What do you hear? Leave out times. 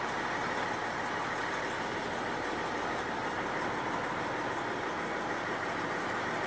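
Semi truck's diesel engine running steadily at low speed while the truck backs up slowly.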